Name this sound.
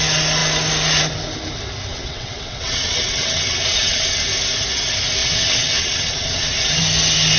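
rotary tool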